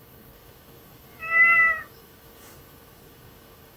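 Domestic cat meowing once, a short call of steady pitch about one and a half seconds in; a second meow begins at the very end.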